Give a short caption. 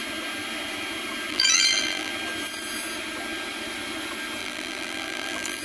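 CNC router spindle running with a small end mill cutting Delrin plastic: a steady whine over cutting noise.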